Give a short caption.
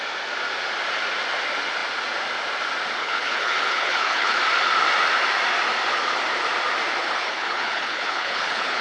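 A freight train of tank wagons rolling past on the track: a steady rush of wheels on rail.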